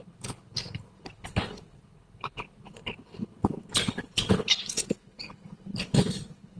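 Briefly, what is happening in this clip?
A person chewing stir-fried snake cooked with its bones left in: wet, crackly mouth sounds and crunching bites, with a few light clicks of chopsticks on a porcelain bowl.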